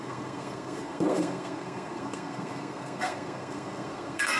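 Hard plastic clatter as the halogen convection oven's white plastic base stand is handled and set down on a countertop. There is one knock about half a second in, a faint tap, then two sharper clacks with a brief ring near the end.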